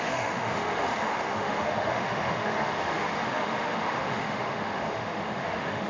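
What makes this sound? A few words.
freight train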